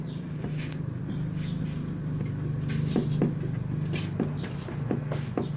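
Kitten suckling at a dog's teat: short wet clicks and smacks from its mouth, coming more often in the second half, over a steady low hum.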